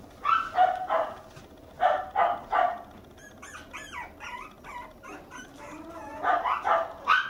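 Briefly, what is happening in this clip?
Toy poodle puppy barking in runs of short, high yips.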